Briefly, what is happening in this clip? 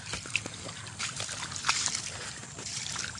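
Shallow water sloshing and trickling as someone wades through a flooded field, with scattered small splashes and clicks.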